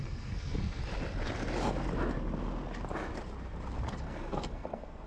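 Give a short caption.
Wind buffeting the microphone over Santa Cruz Megatower enduro mountain bike tyres rolling on gravel and dirt, with scattered clicks and rattles from the bike. It grows steadily quieter as the bike slows.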